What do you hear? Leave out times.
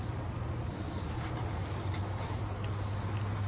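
Outdoor insects calling: a steady high-pitched trill with a softer chirp pulsing at a regular pace, over a low steady hum.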